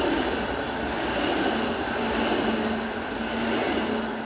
Sound effects > Vehicles
tram rain 12
rain, motor